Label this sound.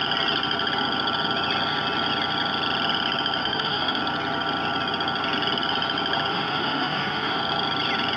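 animal chorus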